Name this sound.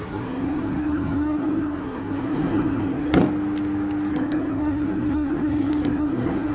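city traffic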